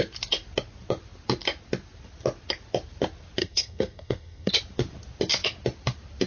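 A child beatboxing: mouth percussion of short lip pops and hissing 'ts' sounds in an even rhythm, about three a second.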